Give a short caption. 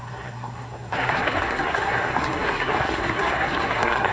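Soaked rice in water bubbling at the boil in a stainless steel saucepan as it cooks into white rice porridge.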